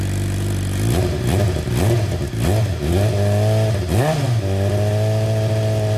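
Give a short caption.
A 2015 Suzuki GSX-R 600 inline-four, breathing through an M4 GP shorty exhaust with its baffle fitted, idling steadily.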